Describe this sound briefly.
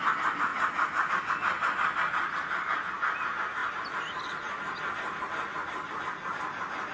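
H0 model freight train running behind its two sound-equipped steam locomotives, a Roco ÖBB 86 and a Roco ÖBB 52.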